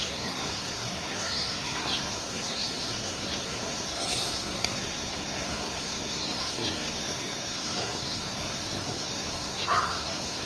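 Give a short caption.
Outdoor ambience: small birds give scattered short, rising chirps over a faint steady hum.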